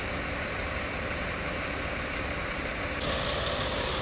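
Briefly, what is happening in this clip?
Engines of parked emergency vehicles idling, a steady hum.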